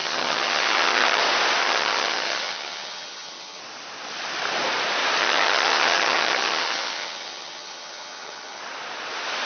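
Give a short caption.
Black Sea surf.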